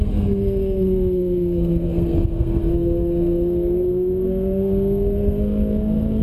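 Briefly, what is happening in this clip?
Lotus Elise S1's 1.8-litre Rover K-series four-cylinder engine running hard, heard from the open cockpit with steady wind rush.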